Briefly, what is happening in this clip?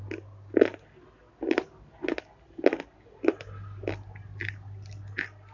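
Person chewing food close to the microphone.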